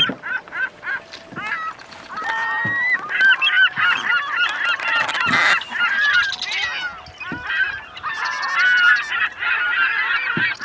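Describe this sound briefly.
A flock of gulls calling continuously, many cries and squawks overlapping.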